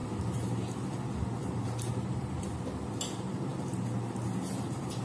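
Steady low background hum, with scattered soft clicks and smacks of people eating rice and curry with their hands from steel plates.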